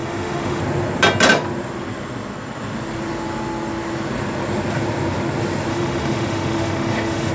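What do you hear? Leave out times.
Steady rumble with a low hum from a lit gas stove burner running on a high flame.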